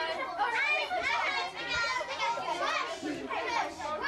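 A group of children talking and calling out over one another, with many high-pitched, excited voices overlapping so that no words stand out.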